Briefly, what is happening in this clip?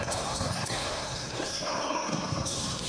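Basketball bouncing on a hardwood gym floor amid players' shouted voices, echoing in a large sports hall.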